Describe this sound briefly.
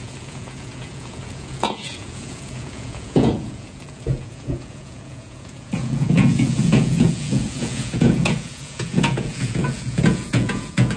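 Fried rice sizzling in a large wok over a gas burner while a metal ladle scrapes and knocks against the wok as it is stirred and tossed.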